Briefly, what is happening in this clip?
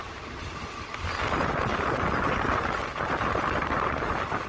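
Passenger train carriage running along the rails: wheels and the wooden coach body rattling and clattering in a steady noisy rush, heard through an open window.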